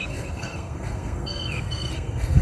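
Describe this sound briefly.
Birds calling at dusk.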